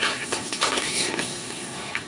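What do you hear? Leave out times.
Scored card being folded and creased by hand.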